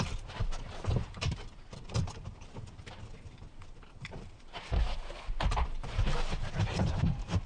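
A large, thin barn-board sheathing panel being handled and pressed against the wall framing: scattered knocks, taps and rattles of the flexing sheet, with a quieter stretch in the middle, a cluster of knocks just before five seconds in and the sharpest knock about seven seconds in.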